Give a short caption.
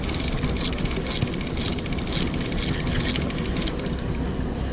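Large conventional fishing reel clicking rapidly as its handle is worked, over the steady low rumble of the boat under way with its outboard running.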